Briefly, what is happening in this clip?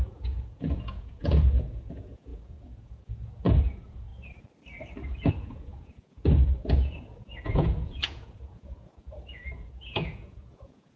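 Hands and rope handled quickly on a tabletop while tying knots against the clock.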